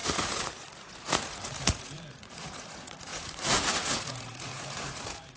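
Crinkle tunnel's crinkly lining rustling in several short bursts as a cat swats and thrashes inside it, loudest about three and a half seconds in, with a sharp tap about one and a half seconds in.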